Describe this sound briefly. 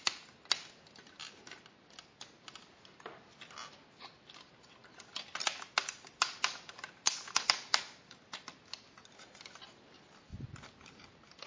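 Hard plastic parts of a transforming toy robot clicking and snapping into place as its limbs and panels are folded by hand, with irregular clicks coming in quick bunches.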